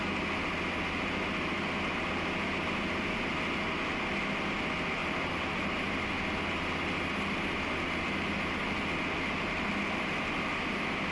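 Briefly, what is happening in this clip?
The Cummins ISMe-335 10.8-litre inline-six diesel of a Transbus Trident III double-decker bus, running at a steady, unchanging speed with no revving.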